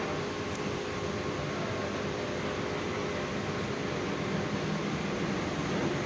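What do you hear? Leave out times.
Steady industrial roar of blast furnace cast house machinery during a running cast, an even noise with a faint steady hum in it.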